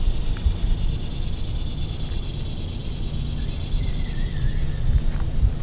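A steady, high insect chorus from the trees, with a short wavering bird call about four seconds in, over a low rumble on the microphone.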